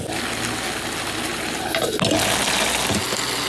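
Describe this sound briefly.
Cooking sounds.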